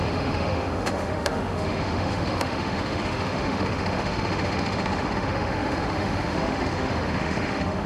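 Cruise boat's engine running steadily with a low hum, heard from inside the cabin. A few light clicks come in the first three seconds.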